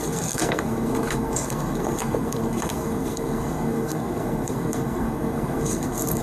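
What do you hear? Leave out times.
Paper sticker sheet and planner pages being handled: light crinkles, scrapes and taps as a strip of stickers is laid along the page and pressed down by hand.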